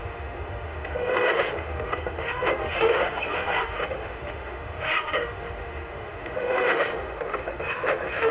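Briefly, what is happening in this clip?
45 mm gauge garden model train running past close by.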